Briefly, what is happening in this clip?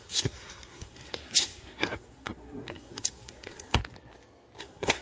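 Handling noise from a phone and its handlebar phone mount: about a dozen irregular sharp clicks and knocks close to the microphone.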